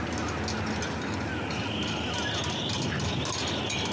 Rye Harbour, Icklesham, East Sussex, UK - Masts and sail cables blowing in the wind
This is the sound of sail cables clanging against masts at Rye Harbour. It was one of those super cold but bright, brisk days and the wind was up. You can hear little devices on the masts - clips and d-hooks etc. - being battered about, and some stuff on the floor being moved by the wind. It took me a while to find a nook where the wind wasn't going directly through my windshield and onto the mics but eventually I found a little place where I could lean in and somehow shelter the EDIROL R-09 from the worst of the gusts. It's still a windy recording, but then it was a windy day. I could have stood and listened for hours.
1 February 2015, ~12:00